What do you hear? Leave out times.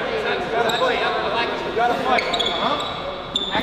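A basketball being dribbled on a hardwood gym floor, with men talking faintly in the background.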